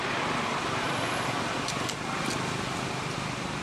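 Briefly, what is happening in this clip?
Steady outdoor background noise.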